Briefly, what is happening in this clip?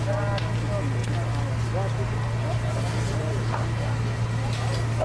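Fire engine pump running with a steady low drone, under distant voices.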